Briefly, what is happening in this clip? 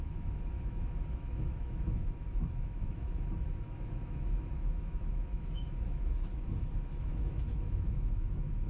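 TTC Flexity Outlook streetcar running on its rails: a steady low rumble with a thin steady hum above it and a few faint clicks.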